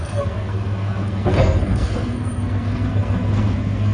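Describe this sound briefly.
Diesel engine of a Mack McNeilus front-loader garbage truck running loud as the truck drives up and manoeuvres.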